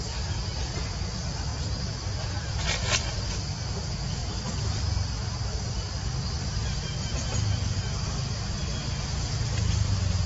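Steady high-pitched buzz of forest insects over a low rumble, with a short crackle about two and a half seconds in.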